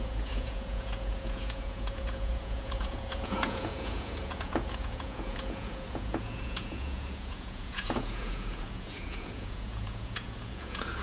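Sparse light clicks and rubbing of a new rubber-sheathed power cord being pulled through the strain relief and plastic rear housing of a Bosch GWS 1400 angle grinder.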